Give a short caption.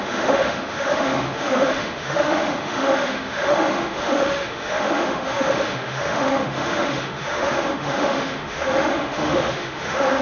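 Pen scratching across paper as a turntable-driven wooden linkage drags it in loops, with the linkage's wooden pivots rubbing.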